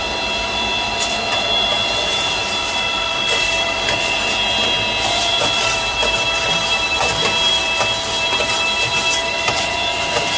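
Kaleido M10 Sniper Pro electric coffee roaster running its cooling cycle: a steady motor-and-fan whine with scattered light clicks, as freshly roasted beans are cooled by air drawn through the vent.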